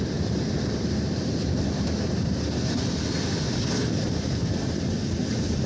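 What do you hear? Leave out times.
Steady running noise of the Jan Shatabdi express train under way, heard from inside a passenger coach: wheels rolling on the rails with a clickety-clack.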